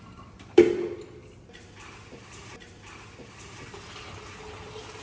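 A sharp clunk with a short ring about a second in, then water running steadily from a tap into a stainless steel sink.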